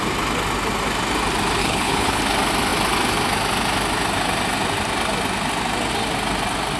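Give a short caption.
Mercedes-Benz Actros 1845 truck's diesel engine idling steadily.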